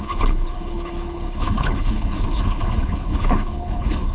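Excavator's diesel engine running steadily, heard from inside the cab, while the bucket digs out a tree stump: knocks and cracking from the bucket against the stump and roots, one about half a second in and a cluster between about one and a half and four seconds in, when the machine's low rumble grows heavier.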